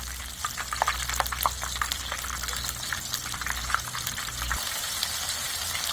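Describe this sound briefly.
Batter-coated eel bones deep-frying in a pan of hot oil.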